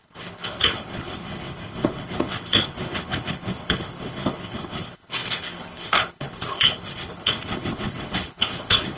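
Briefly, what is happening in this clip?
Rolling pin rolling out paratha dough on a wooden board: a low rubbing with scattered light knocks of the pin against the board.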